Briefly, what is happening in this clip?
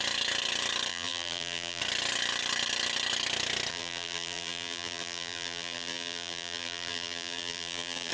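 Small engine of a motorized outrigger fishing boat (banca) running steadily under way, with water hissing and splashing along the hull and outrigger floats.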